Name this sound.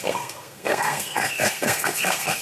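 boar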